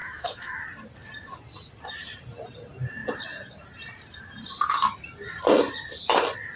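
A raw carrot being bitten and chewed, with a few sharp crunches in the second half, the loudest just before six seconds in. Small birds chirp in the background throughout.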